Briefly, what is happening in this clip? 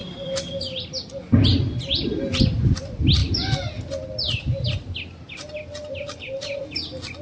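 Small birds chirping in rapid, continuous calls, with clicks and clacks from manual hedge shears cutting a bush.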